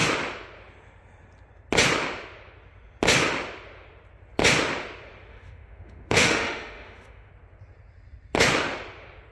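Six gunshots from other shooters, irregularly spaced one to two seconds apart, each trailing off in a long echo.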